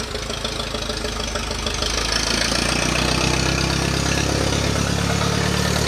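Propane-powered forklift engine running as the forklift drives forward, getting louder from about two seconds in as it pulls away.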